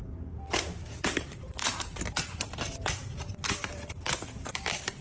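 Quick, irregular crisp clicks and snaps of small pieces being pushed out of a punch-out 3D castle puzzle sheet, about a dozen, starting about a second in.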